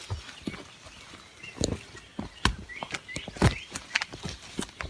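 Footsteps through dry branches and brush: irregular cracks and snaps of twigs breaking underfoot, with rustling of leaves and undergrowth, the loudest snap a little before two-thirds of the way through.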